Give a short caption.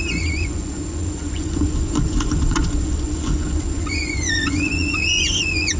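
Peregrine falcon eyases begging while being fed.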